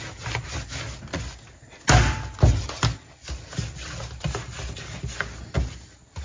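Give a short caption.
Soft yeasted bun dough being slapped hard onto the work surface and folded over in slap-and-fold kneading.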